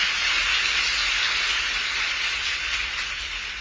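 Audience applauding, steady and tapering off slightly toward the end.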